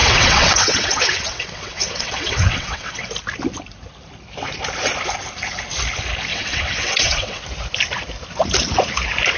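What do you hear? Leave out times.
Small Baltic Sea waves lapping and washing over rocks and stones at the water's edge, splashing and trickling in irregular swells.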